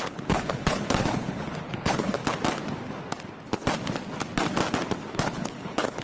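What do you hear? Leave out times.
Mascletà: an unbroken, rapid-fire barrage of firecrackers and salute shells going off too fast to count, rising and falling in waves of louder bangs.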